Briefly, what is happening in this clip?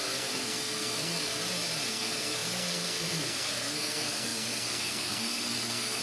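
Upright vacuum cleaner on carpet.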